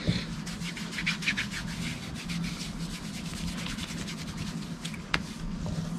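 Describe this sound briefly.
Hands rubbing over a stubbled scalp and bearded face, spreading cream before a shave: a long run of short, scratchy rubbing strokes over a faint steady low hum.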